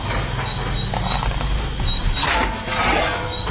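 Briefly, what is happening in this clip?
A metal pizza peel carrying a topped pizza into a wood-fired oven: quiet handling.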